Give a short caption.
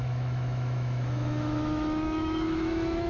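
Honda CBR1000RR-R SP's inline-four engine heard from on board, pulling away from a standstill and accelerating through the gears. The note starts low and steady.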